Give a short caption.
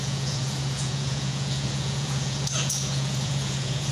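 Steady hum of a room air cooler running, with about five short, sharp high-pitched sounds scattered through it.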